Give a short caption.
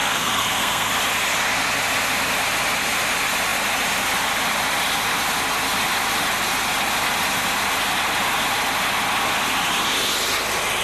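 Motorized corn sheller running steadily under load as cobs are fed in: a dense, even clatter of cobs and kernels through the shelling drum over the steady hum of its drive.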